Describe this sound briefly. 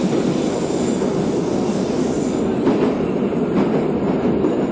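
A Moscow Metro train running through a tunnel, heard from inside the car.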